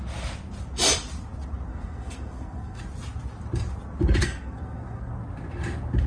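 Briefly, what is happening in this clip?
Scattered knocks and clicks of a trailer axle's brake-drum hub being handled and turned by hand.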